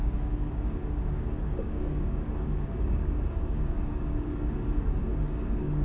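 Ambient soundtrack drone: a steady deep rumble with faint held tones above it.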